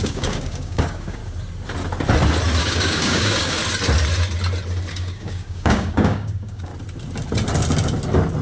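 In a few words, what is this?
garbage truck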